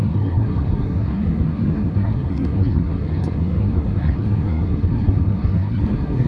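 Steady jet engine and airflow noise heard inside an airliner cabin on approach with the flaps extended, mostly a deep, even rumble.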